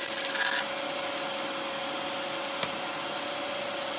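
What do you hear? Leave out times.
Bandsaw running and cutting through a thin plywood sheet along a curve, with a steady motor whine under the noise of the blade in the wood.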